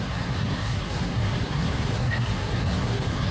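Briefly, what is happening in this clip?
Steady low outdoor rumble with no distinct events, the kind of constant background drone of distant road traffic.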